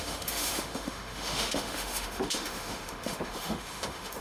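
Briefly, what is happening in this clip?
Scattered light clicks and knocks of handling and movement beside a police van.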